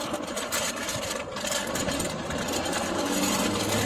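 Child's bike wheels rolling and rattling over a concrete sidewalk as it is pushed along, a steady, busy clatter. A low steady hum comes in near the end.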